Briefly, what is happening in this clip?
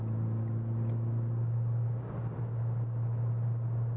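Ford Fiesta ST150's four-cylinder engine and exhaust droning, heard from inside the cabin while driving.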